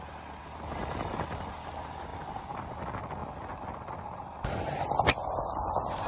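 Vehicle on the move: steady engine and road rumble with scattered knocks. The sound changes abruptly and gets louder about two-thirds of the way through.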